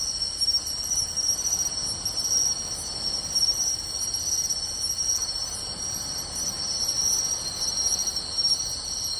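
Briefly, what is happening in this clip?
A dense chorus of night-singing crickets, including matsumushi (pine cricket) and suzumushi (bell cricket). Many overlapping high-pitched trills and chirps hold steady at several distinct pitches.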